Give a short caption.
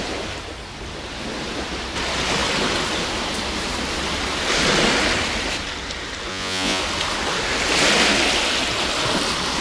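Small waves washing onto a sandy, stony shore.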